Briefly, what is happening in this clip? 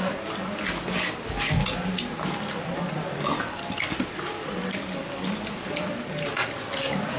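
Eating by hand: quiet chewing and small mouth smacks, with scattered clicks of fingers mixing rice on a steel plate.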